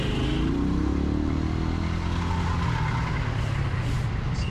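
Small single-cylinder motorcycle engine (AKT NKD 125) running under way in traffic, its note falling over the first couple of seconds as it slows. A steady high beep starts near the end.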